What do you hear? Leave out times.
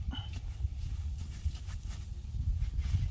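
Scattered scrapes, knocks and footsteps as a covered in-ground barbacoa pit is being uncovered.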